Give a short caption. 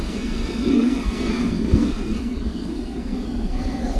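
Quadcopter's electric motors and propellers whining.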